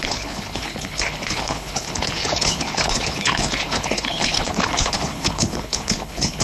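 Hooves of several walking horses clip-clopping on a dirt path, an uneven patter of overlapping hoofbeats.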